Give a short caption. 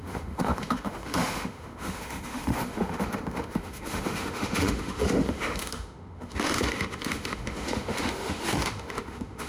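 Cardboard shipping box being opened and unpacked by hand: cardboard flaps and packing paper rustling and scraping, with irregular knocks as a cardboard shoebox is handled and lifted out.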